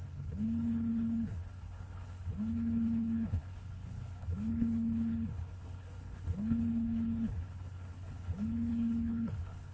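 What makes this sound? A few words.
beeping tone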